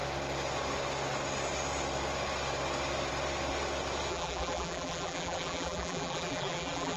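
Steady machine hum under an even hiss, like a motor or fan running continuously, with no change in pitch or level.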